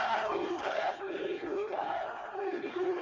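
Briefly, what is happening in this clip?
A large crowd of people shouting together, many voices rising and falling in repeated loud cries.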